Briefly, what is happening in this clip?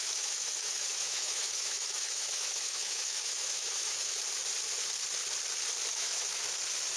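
Small mountain waterfall pouring over rocks close by: a steady rush of falling and splashing water.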